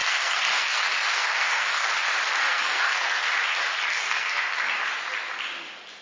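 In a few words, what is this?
applause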